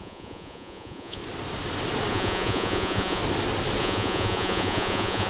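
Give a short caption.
Heard from inside a car in heavy rain.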